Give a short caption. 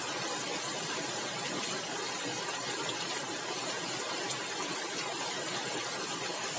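Rain falling steadily on a tiled roof.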